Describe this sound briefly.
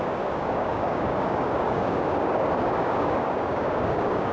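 Steady rush of wind and sea.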